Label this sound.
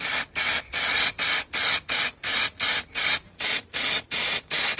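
spray can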